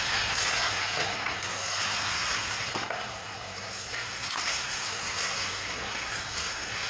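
Ice hockey rink sounds: skate blades scraping the ice, with a few sharp clacks of pucks off sticks and boards, over a steady low hum.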